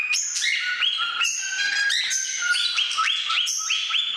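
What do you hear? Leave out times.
A cockatiel and a budgie singing together: long runs of fast, repeated chirps.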